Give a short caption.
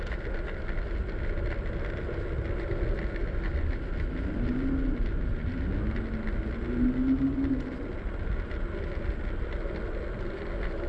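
Segway Ninebot ES4 electric scooter on the move on solid tyres: a steady low rumble of the tyres and road noise.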